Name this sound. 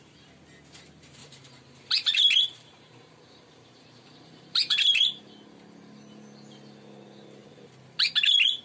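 bulbul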